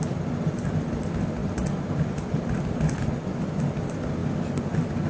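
Sakura Ballsign iD gel pen writing letters on lined paper: a light scratching with scattered small ticks as strokes start and end, over a low steady hum.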